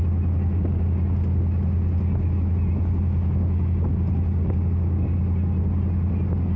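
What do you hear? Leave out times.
LS-swapped Chevrolet S10's V8 engine and exhaust droning steadily under way, heard from inside the cab.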